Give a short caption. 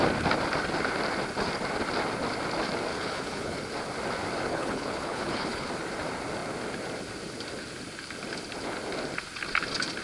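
Mountain bike riding down dirt singletrack, heard from a camera on the bike or rider: tyre noise over dirt and wind rushing over the microphone.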